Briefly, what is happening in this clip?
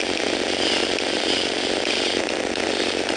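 Small electric motor and plastic gear train of a Lego Technic model motorbike whirring steadily as it drives, with scattered sharp clicks from the mechanism.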